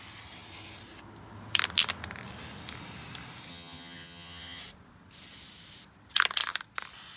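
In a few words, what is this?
spray paint can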